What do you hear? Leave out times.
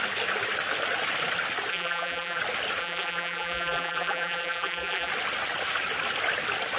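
Steady, even rush of flowing stream water.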